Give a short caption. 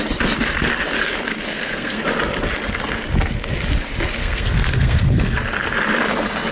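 Mountain bike being ridden fast down rocky dirt singletrack: tyres rolling and crunching over dirt and rock, with the bike rattling and knocking over bumps throughout.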